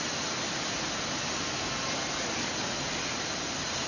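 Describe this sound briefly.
1997 IMA Quadroform C 80/280 CNC woodworking machining centre running: a steady, loud rushing noise.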